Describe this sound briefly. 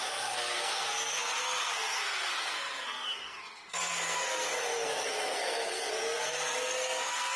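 DeWalt biscuit joiner running with a high motor whine, its pitch sagging several times as the spinning blade is plunged into the edge of an ash butcher block countertop to cut biscuit slots.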